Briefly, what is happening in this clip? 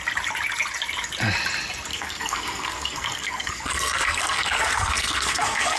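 Brook water splashing and trickling into a hand-built irrigation diversion, only a thin flow running.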